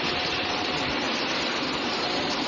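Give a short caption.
Steady mechanical noise of a potato chip processing line, its stainless-steel mesh-belt conveyors running as slices drop from one belt to the next.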